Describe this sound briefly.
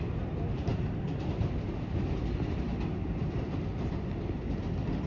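R188 subway train running along elevated track, heard from inside the front cab: a steady, loud rumble of wheels on rail, with a few faint clicks.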